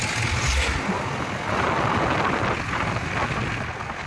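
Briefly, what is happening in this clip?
Street traffic heard from a moving vehicle.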